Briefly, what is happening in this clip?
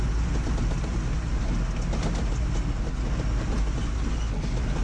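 Tata tipper truck's diesel engine running steadily under load, heard inside the cab on a rough dirt track, with scattered knocks and rattles from the cab over bumps.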